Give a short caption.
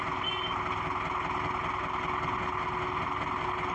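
Concrete transit mixer truck standing with its diesel engine idling, a steady, unchanging mechanical hum.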